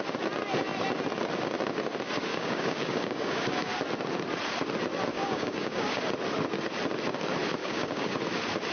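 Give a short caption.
Daytime festival fireworks going off in a dense, unbroken barrage: a continuous rattle of rapid bangs and crackling reports that keeps up without a pause.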